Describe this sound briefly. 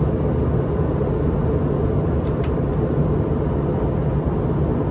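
Steady cabin noise inside a Boeing 717-200 on approach: the even drone of its rear-mounted Rolls-Royce BR715 turbofans and rushing airflow, heard from a window seat beside the engine, with a faint steady whine over the deep rumble.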